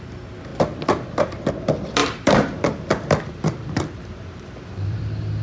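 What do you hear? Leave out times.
Skateboard rolling across a concrete paver patio, its wheels clacking over the joints between the slabs in quick runs of sharp clicks. There are four such passes with quieter gaps between them.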